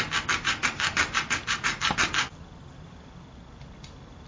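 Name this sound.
hand saw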